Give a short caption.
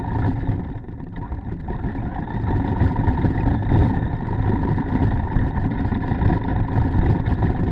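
Traxxas Stampede RC truck driving through snow, heard from on board: a steady motor and drivetrain whine over the rough noise of the tyres churning snow, swelling and easing with the throttle.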